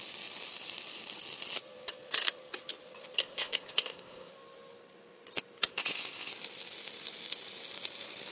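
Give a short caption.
Stick welding with a 1/8-inch 7018 rod at 120 amps.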